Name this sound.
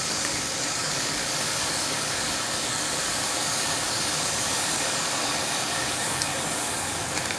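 sizzling pot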